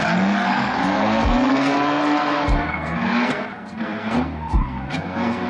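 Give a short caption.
A drift car's engine revving up and down through a run while its tires skid and squeal.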